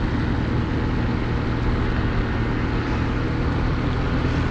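Motor scooter engine running steadily at cruising speed, with wind and road noise from riding.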